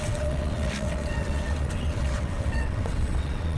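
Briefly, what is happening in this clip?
Steady low outdoor background rumble.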